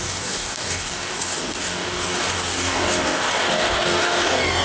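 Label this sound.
engine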